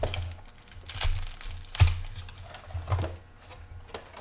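Foil-wrapped trading card packs crinkling and clicking as they are pulled from a hobby box and laid down on a desk. The rustles and taps come irregularly, with a sharper knock about two seconds in.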